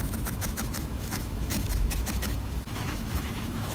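Felting needle stabbing repeatedly into wool: faint quick pokes, about five a second, thinning out after about three seconds.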